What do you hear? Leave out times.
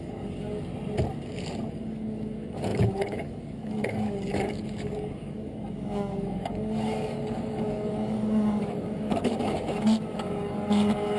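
A machine's engine running steadily, with several short knocks.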